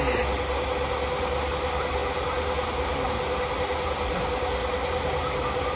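Steady mechanical running noise with a constant hum over a low rumble, like a motor or machine running without change; it cuts in abruptly and stops abruptly.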